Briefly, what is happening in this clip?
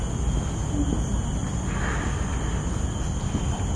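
Steady insect drone of several constant high-pitched tones, over an even low rumble of background noise.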